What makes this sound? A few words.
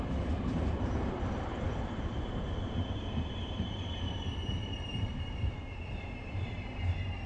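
train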